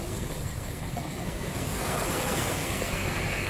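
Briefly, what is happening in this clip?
Small sea waves washing onto a stony beach.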